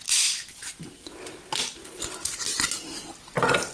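Small laptop trackpad circuit boards clicking as they are handled, pried apart and dropped into a plastic tub of acetone: one sharp click just after the start, another a little under two seconds in, and a few faint taps between.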